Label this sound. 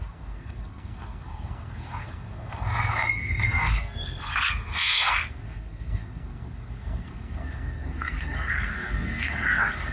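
pencil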